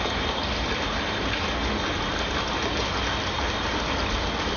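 Steady background noise with a faint low hum and no distinct events.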